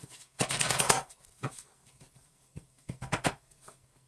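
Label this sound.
power tool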